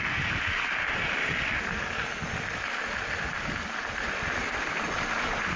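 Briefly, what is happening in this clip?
Wind rushing over the microphone of a bicycle rolling along a dirt track, over a steady rumble of its tyres on the dirt and gravel.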